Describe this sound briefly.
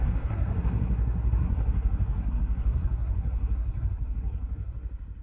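Kawasaki Ninja 300 parallel-twin engine running.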